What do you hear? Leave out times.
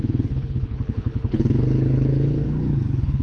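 Polaris Sportsman 570 ATV's single-cylinder engine running under way, its pitch rising and falling several times as the throttle opens and closes. A few knocks and rattles from the machine going over rough trail.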